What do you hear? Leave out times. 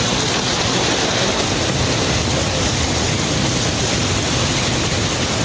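Floodwater and heavy rain rushing in a steady, loud wash of noise.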